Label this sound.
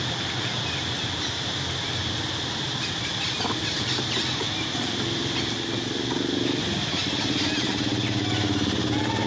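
vehicle engine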